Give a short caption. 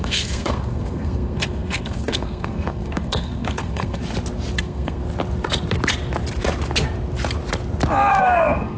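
Tennis rally on a hard court.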